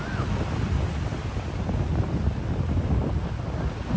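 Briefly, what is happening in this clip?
Ocean surf washing on a beach, with wind buffeting the microphone in a steady low rumble.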